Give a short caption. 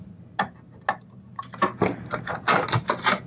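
The screw is taken out and the handguard is worked off a Daewoo K1A1 carbine by hand.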